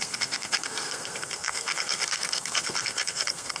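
Quick, irregular scratching as a small wooden pick scrapes caked soil off the back of a freshly dug copper large cent held in a gloved hand.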